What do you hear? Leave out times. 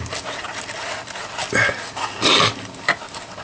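Rustling, scraping and light knocks from a small wooden-handled hammer being worked into the elastic loop of a fabric zippered tool pouch.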